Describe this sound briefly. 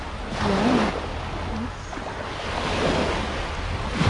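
Small waves washing onto a pebble beach, swelling and falling back several times, with wind rumbling on the microphone.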